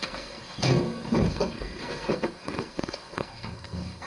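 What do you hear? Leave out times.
Scattered knocks and metal clanks from a sheet-metal stove being tended as the fire is stoked through its open door.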